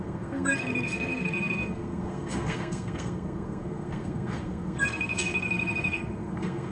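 Phone's FaceTime call ringing out, unanswered: two rings of a steady high tone, each about a second long and about four seconds apart.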